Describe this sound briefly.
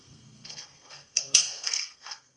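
Hard plastic motorcycle fender pieces being handled and bent by hand: a run of clicks, creaks and scrapes.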